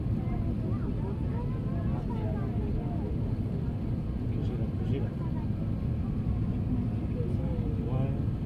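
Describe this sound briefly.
Steady low cabin roar of an Airbus A380 on final approach: engine and airflow noise heard from inside the passenger cabin.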